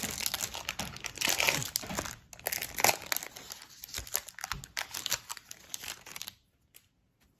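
Foil wrapper of a Topps Chrome baseball card pack being torn open and crinkled by hand, an irregular crackling that stops about six and a half seconds in.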